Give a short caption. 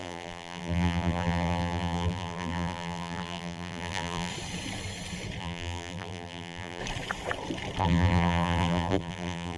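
Scuba breathing heard underwater.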